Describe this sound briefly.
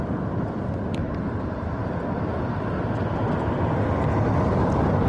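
Road traffic passing, a steady noise that swells and fades several times as vehicles go by.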